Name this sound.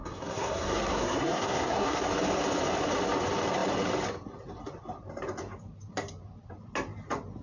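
sewing machine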